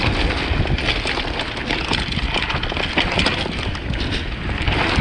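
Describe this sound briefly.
Wind buffeting the microphone of a mountain bike rider's camera during a ride, with many short clicks and rattles from the bike running over a rough dirt trail.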